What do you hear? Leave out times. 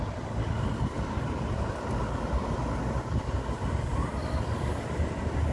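Road traffic: cars driving past with a steady low rumble.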